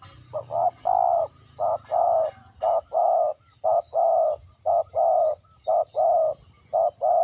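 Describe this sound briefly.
Spotted dove cooing close by: runs of short, low coos, several notes to a run.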